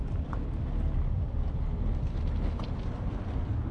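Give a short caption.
City street traffic with a steady low rumble, and a vehicle horn tooting.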